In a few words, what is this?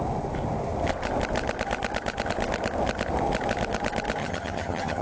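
paintball marker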